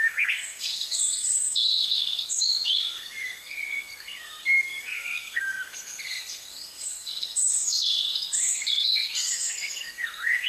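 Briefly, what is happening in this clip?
Wild birds singing and chirping in bouts of quick, varied phrases, with short lulls between them.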